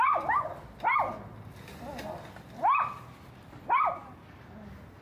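A dog barking: five short barks in an uneven series, two close together near the start, then spaced about a second apart.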